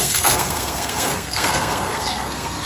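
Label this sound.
pouring water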